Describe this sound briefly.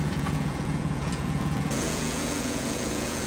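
Wood-Mizer LX55 portable band sawmill running, its small engine driving the band blade as it saws a pine log.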